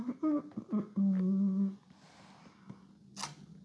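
A person humming a few short notes, ending in a held note, then a quieter stretch with a short click near the end.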